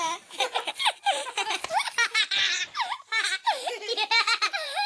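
High-pitched laughter and excited squealing from people, in quick bursts that rise and fall in pitch.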